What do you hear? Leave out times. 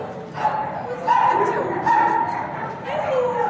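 Shelter dogs barking, yipping and whining in short, irregular calls that repeat throughout.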